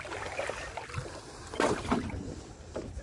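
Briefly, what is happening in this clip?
Wooden country boat being poled and paddled.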